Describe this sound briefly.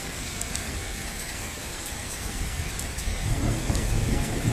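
Steady rain falling and splashing on wet pavement during a thunderstorm, with thunder rumbling.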